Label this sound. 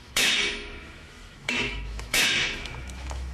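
hammer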